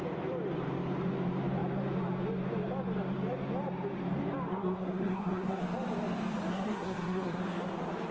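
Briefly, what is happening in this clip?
A pack of four-cylinder Mini Stock race cars running laps on a short paved oval, many engines overlapping at once. Their pitch keeps rising and falling as the cars brake into the turns, accelerate off them and pass by.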